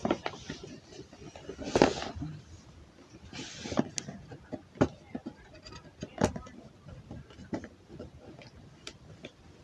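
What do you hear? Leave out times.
Hands handling and opening a cardboard product box.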